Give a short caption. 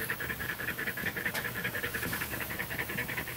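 A standard poodle in labour panting, quietly and rapidly, with a fast even rhythm throughout.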